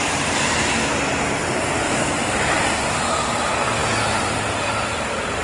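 Steady road traffic going by close to the roadside, with car, motorcycle and bus engines and tyre noise blending into an even hum.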